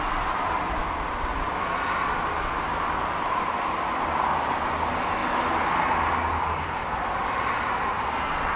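Tram running along the track, heard from on board: a steady wheel-on-rail rolling noise over a low rumble.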